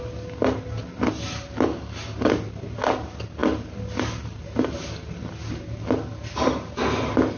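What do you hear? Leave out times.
Close-miked crunchy chewing of a crisp fried snack shell.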